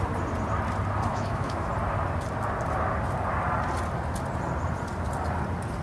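Backyard hens clucking softly as they free-range, over a steady low outdoor rumble.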